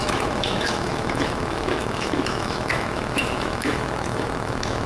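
Close-miked eating sounds: scattered, irregular clicks of chewing and lip smacks mixed with a fork clicking and scraping through a bowl of burrito filling.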